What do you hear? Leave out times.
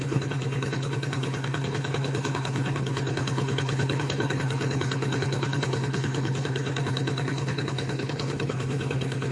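Radio-controlled model fishing boat's engine running steadily, heard up close from its deck: a fast, even pulsing over a low hum that slowly grows louder.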